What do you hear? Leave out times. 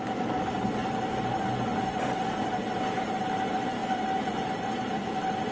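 Metal lathe running while a boring bar cuts the bore of a gear, with a steady high-pitched ring from the cut.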